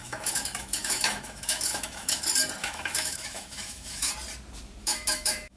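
Wire balloon whisk scraping and clinking rapidly against the inside of a stainless steel pot while whisking a thin milky liquid. The strokes stop abruptly near the end.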